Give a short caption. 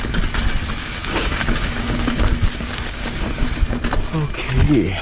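Mountain bike riding over a dirt trail on knobby Michelin Wild Enduro tyres: a steady rush of tyre and wind noise with scattered low thumps from bumps in the trail.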